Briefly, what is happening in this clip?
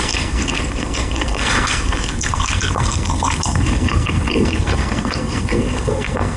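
Close-miked chewing of a soft Thai dessert, with frequent wet mouth clicks and smacks scattered irregularly throughout.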